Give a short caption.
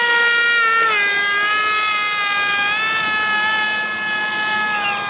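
Electric motor and propeller of a small sub-250 g fixed-wing model plane in flight: a steady high-pitched whine with overtones.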